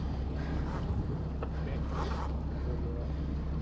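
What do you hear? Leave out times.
A boat's engine running steadily at low speed as the boat is held on the fish.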